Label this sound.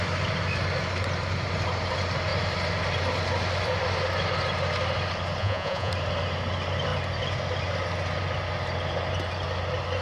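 tractor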